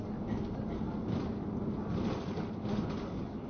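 Cabin noise of a double-decker bus on the move, heard from the upper deck: the engine running steadily under road rumble, with a few light rattles and clicks.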